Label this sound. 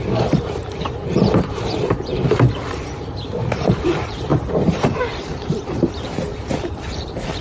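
footsteps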